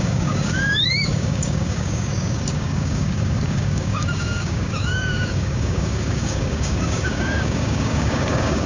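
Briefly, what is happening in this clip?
Repeated short, rising, squeaky animal calls over a steady low background rumble.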